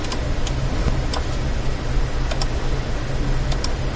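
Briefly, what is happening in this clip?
Computer mouse clicking: about fifteen light, sharp clicks at irregular spacing, some in quick pairs, over a faint steady low hum.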